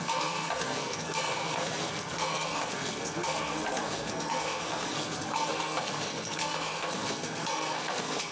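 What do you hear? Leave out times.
Natural-gas pipe clamp forming machine running.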